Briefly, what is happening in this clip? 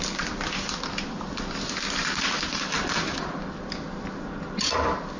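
Plastic bag crinkling as it is cut open and handled, with many small crackles and a few louder knocks.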